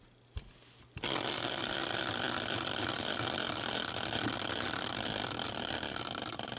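Caster wheel used as a prize wheel, spun by hand on its bracket: a loud, dense whirring rattle of rapid ticks that starts about a second in and slowly fades as the wheel slows.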